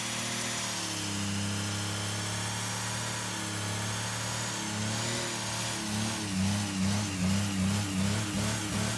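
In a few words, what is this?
car burnout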